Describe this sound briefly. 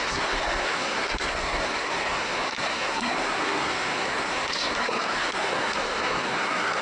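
Shallow creek water running steadily, with a handful of short, sharp splashes from a hooked smallmouth bass fighting at the surface.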